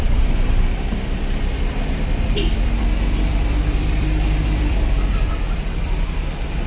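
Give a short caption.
Road traffic on a city street.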